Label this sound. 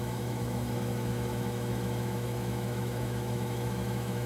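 potter's wheel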